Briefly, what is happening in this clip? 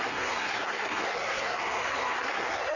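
Live comedy audience applauding steadily.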